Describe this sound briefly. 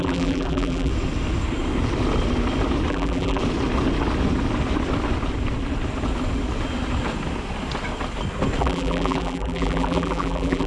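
Evil Wreckoning LS mountain bike riding a dirt trail: steady rolling rush of tyres on the ground with continual rattling and clatter from the bike over rough terrain.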